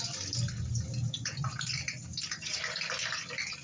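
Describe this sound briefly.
Soya chaap sticks going into hot oil in an iron kadhai and frying.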